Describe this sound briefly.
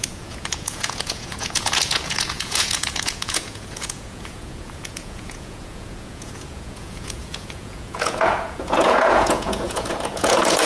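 Packaging crinkling and rustling as it is handled, in irregular bursts.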